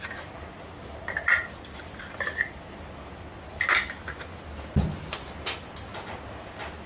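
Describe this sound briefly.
Cordless drill run in two short bursts.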